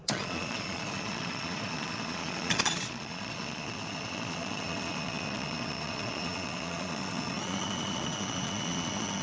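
Electric food processor switched on a little under half a second in, its motor running with a steady high whine as it beats eggs with vanilla essence. There is a brief rattle about two and a half seconds in, and the whine steps up slightly in pitch about seven and a half seconds in.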